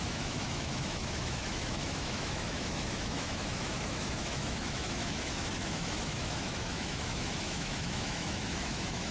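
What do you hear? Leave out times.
A wide waterfall in full flood gives a steady, dense rush of pouring water.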